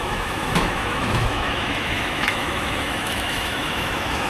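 Steady hubbub of a packed market crowd, many indistinct voices blending together, with a short knock about half a second in.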